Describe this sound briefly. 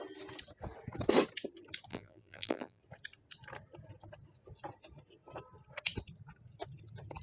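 Close-miked chewing and wet mouth smacks of a person eating a mouthful of rice and side dishes, in many small irregular clicks.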